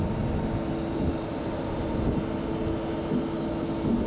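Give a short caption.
Truck-mounted HIAB crane working while the Volvo FE truck's engine drives its hydraulics: a steady mechanical running sound, with whining tones that shift pitch as the crane moves a bulk bag.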